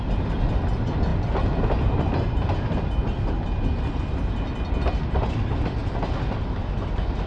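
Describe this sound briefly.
Freight train of covered hoppers and tank cars rolling past, a steady rumble with the wheels clacking over rail joints.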